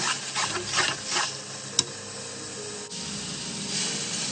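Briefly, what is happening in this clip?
Chicken masala sizzling in a pot on the stove.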